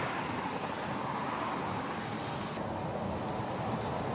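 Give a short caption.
Steady drone of road traffic and running vehicle engines, an even noise with no sharp events.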